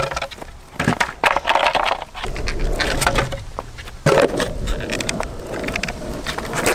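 Longboard tricks on asphalt: the wooden deck and wheels knock on the ground several times, near the start, about a second in, a little past four seconds and near the end. Between the knocks the wheels roll over the rough surface.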